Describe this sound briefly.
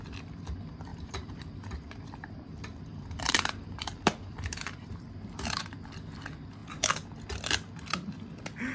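Golden retriever chewing deer rib bones, with irregular sharp crunches and cracks as its teeth break the bone.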